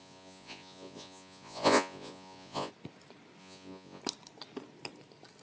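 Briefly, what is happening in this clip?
Close-up crunching as a person bites and chews crunchy food: a few sharp crunches.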